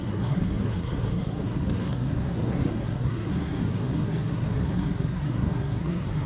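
Honda Wave 100 motorcycle ridden at a steady pace in traffic: a steady low rumble of its small single-cylinder engine and road noise.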